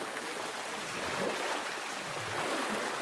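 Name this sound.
flowing water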